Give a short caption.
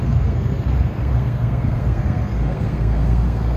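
City street traffic: a continuous low rumble of vehicle engines and tyres.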